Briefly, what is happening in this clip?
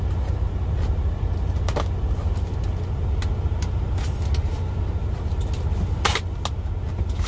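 Steady low rumble of a truck's engine running, heard inside the cab, with a cardboard box being opened over it: flaps pulled and packaging handled, giving scattered clicks and scrapes.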